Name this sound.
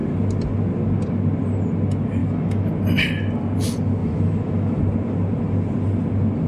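pump parts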